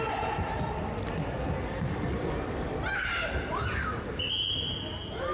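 Kids' indoor soccer on a hardwood gym floor: children's voices shouting and a few ball thuds on the floor, then just before the end a single high whistle blast about a second long.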